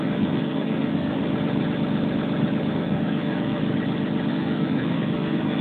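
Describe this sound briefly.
Diesel engine of a Volvo 360 excavator idling steadily: a low, even hum with no change in speed.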